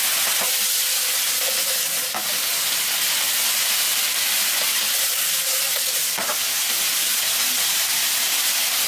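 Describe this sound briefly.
Boneless chicken pieces in buffalo sauce sizzling in a nonstick frying pan over a gas flame as they are tossed and stirred, with a steady hiss and occasional sharp knocks and scrapes of the pan.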